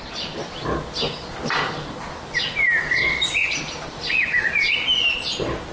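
Birds chirping in short notes repeated about twice a second, with two longer high, wavering calls in the middle.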